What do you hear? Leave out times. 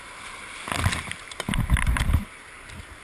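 White water rushing past a kayak, heard from on the boat, with paddle strokes splashing through the water and waves slapping near the boat several times.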